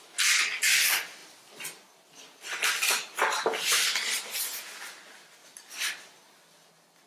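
A sheet of paper being folded and creased by hand on a tabletop: a series of short, crisp rustles and crinkles. They come thickly in the first half, then once more near the end and more softly.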